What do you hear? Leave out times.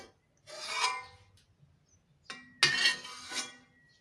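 Metal spatula scraping and clinking against a wok with oil in it, in about four separate strokes.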